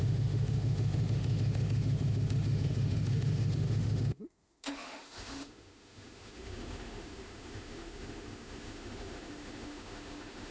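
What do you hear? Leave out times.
Freshly rebuilt Mercury 305 small-block Chevy V8 marine engine running steadily on an engine run stand, loud and even.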